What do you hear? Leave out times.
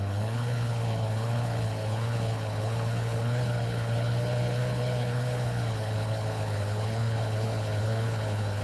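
Two-stroke Stihl chainsaw running at full throttle as its chain cuts into an oil palm trunk, the engine pitch wavering up and down under the load of the cut.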